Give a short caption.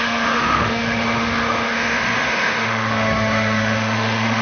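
Stihl backpack mist blower running steadily, its engine holding one even note under a loud rush of air as it blasts pesticide spray into fir trees.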